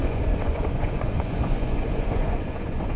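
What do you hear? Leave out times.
Motorcycle riding along at steady speed: a continuous rush of engine and wind noise with no marked change.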